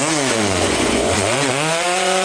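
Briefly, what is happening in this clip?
85cc big-bore two-stroke Makita chainsaw on its stock muffler, blipped up and down again and again while cutting into a log round, its pitch rising to high revs and dropping back each time. A fresh chain is being broken in with short throttle blips rather than held wide open.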